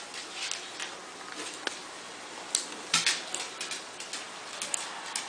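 Seven-week-old Havanese puppies clambering about on a blanket, making scattered light clicks, taps and rustles, with a brief cluster of sharper clicks a little past halfway.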